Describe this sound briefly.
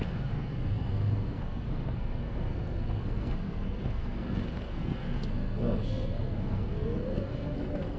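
Steady wind rumble on a chest-mounted action camera's microphone while riding an electric scooter slowly down a street, with street traffic noise and a few faint voices around.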